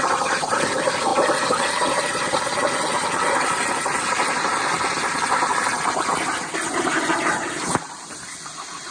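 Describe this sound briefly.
Plasma arc from an Everlast 82i plasma cutter on an Arc Droid CNC torch, cutting steel plate. After a quieter hiss.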